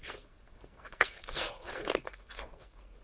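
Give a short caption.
Close-miked eating of a whole steamed chicken: chewing and wet mouth sounds in a dense run of irregular clicks and smacks, with the chicken's meat and joints pulled apart by hand on aluminium foil.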